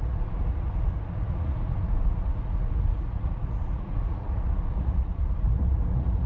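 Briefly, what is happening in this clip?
Tesla Model S Plaid driving, heard from inside the cabin: a steady low rumble of tyre and road noise.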